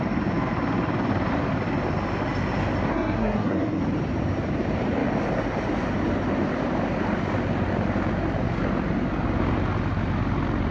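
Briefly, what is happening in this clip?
Mil Mi-26 heavy-lift helicopter running at close range: a steady rumble of rotor noise with a thin, steady whine from its two turboshaft engines.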